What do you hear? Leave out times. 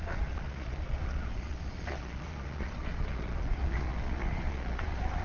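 Steady low rumble of idling vehicles and street traffic.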